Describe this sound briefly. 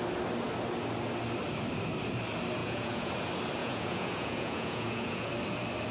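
CPTM electric passenger train running alongside a station platform: a steady rumble and rush of noise.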